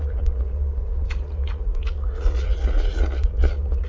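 Instant vermicelli noodles being slurped and chewed, with one long slurp about two seconds in and a few sharp clicks, over a steady low hum.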